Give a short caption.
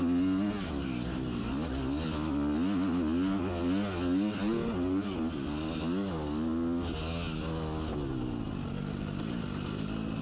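Motocross dirt bike engine heard on board, revving hard on the straights and backing off into the corners, its pitch climbing and dropping again many times.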